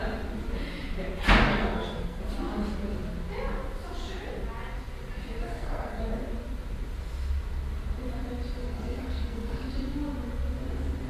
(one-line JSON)
{"title": "cologne, marienburg, dentist waiting room", "date": "2011-11-16 15:26:00", "description": "Inside a dentist's waiting room. The sound of people talking in a reverbing room atmosphere, beeping signal from a machine, telephone and doorbells, the receptionists talking to patients, a patient leaving.\nsoundmap nrw - social ambiences and topographic field recordings", "latitude": "50.89", "longitude": "6.97", "altitude": "56", "timezone": "Europe/Berlin"}